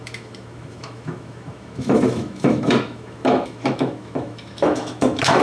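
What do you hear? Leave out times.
Knocks, clicks and rubbing of small parts being handled on a wooden desk while a stepper motor is screwed into an aluminium 3D-printer gantry plate.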